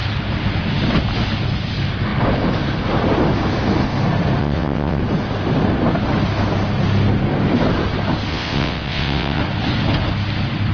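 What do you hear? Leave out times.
Outboard motor running steadily at speed, pushing a small aluminium jon boat through choppy water, with heavy wind buffeting the microphone and the hull slapping and splashing through the waves.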